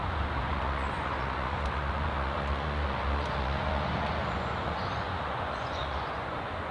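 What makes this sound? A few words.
traffic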